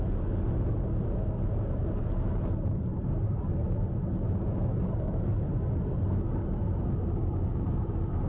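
A car driving on a highway, heard from inside the cabin: steady, loud, low road and engine noise.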